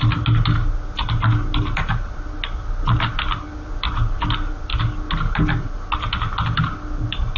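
Typing on a computer keyboard: a run of uneven key clicks.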